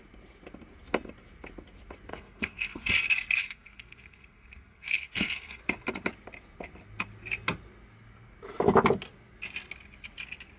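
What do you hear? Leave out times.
Black plastic pieces of a Crazy Octahedron Plus twisty puzzle clicking and clacking against each other as it is assembled by hand.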